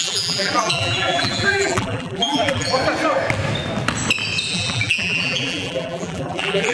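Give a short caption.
Indoor basketball game sound: the ball bouncing on a hardwood gym court, sneakers squeaking, and players' voices calling out.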